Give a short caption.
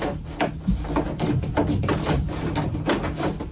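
Rubbing and scraping with quick, irregular light knocks as 6 mm solar cable is worked by hand into the gap above a ceiling panel.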